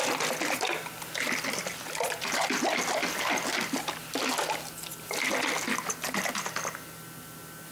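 A lidded glass canning jar of broth and flour shaken by hand in several short spells, the liquid sloshing and the jar clicking and rattling, stopping about six and a half seconds in.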